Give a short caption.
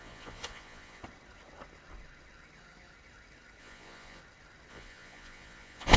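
Low, steady car-cabin noise with a few light knocks.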